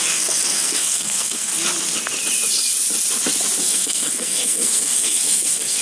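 Dry straw and tufts of fibre rustling as they are handled and stepped on, a hissing crackle that swells about two and a half seconds in.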